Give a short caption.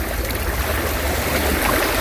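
Sea waves breaking and washing on the shore.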